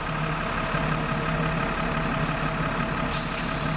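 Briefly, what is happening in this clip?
The International DuraStar 4400's six-cylinder turbo diesel runs steadily with the PTO engaged, powering the hydraulics that move the bucket boom.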